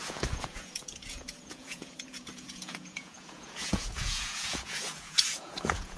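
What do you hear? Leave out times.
A climber's footsteps and shoe scuffs on rock, irregular light knocks and scrapes with some rubbing, while picking a way over boulders.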